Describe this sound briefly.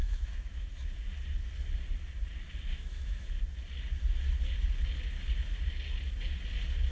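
Skis hissing and scraping over packed snow during a downhill run, with a steady low rumble of wind buffeting the camera's microphone.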